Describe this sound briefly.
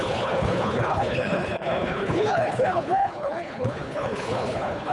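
Basketball bouncing on a hardwood gym floor, in a large echoing gym full of the voices of players and onlookers.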